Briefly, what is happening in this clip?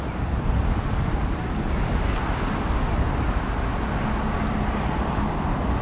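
Steady city traffic noise, a constant low rumble of passing road vehicles heard while walking outdoors.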